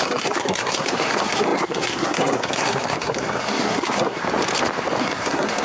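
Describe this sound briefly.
Wind buffeting the microphone of a camera on a moving bicycle: a loud, even noise that flutters with small gusts.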